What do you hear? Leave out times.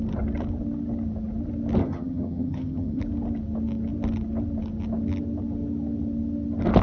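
Doosan 140W excavator running steadily, its engine and hydraulic pump giving an even drone with a steady whine, while the bucket works soil and stones with scattered knocks.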